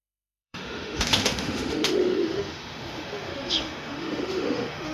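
Domestic pigeons cooing in low, wavering calls, with a few sharp clicks about a second in.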